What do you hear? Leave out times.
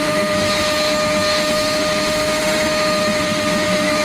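Caramba 5.0 wet/dry vacuum cleaner running with a crevice nozzle, sucking crumbs out of a car interior.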